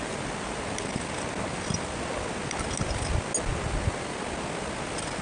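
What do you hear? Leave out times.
Footsteps on dry grass and leaf litter with light rustling and a few scattered small clicks and clinks of handled gear, over a low, uneven rumble.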